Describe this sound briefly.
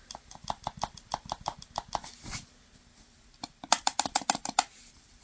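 Xbox Elite Series 2 controller trigger pulled and released over and over, each stroke giving a faint plastic click, in three quick runs. The shock-absorbing tape on the trigger has been taken off to cure sticking, so the trigger moves freely but clicks louder.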